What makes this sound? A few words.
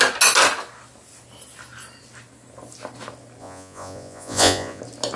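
kitchen drawer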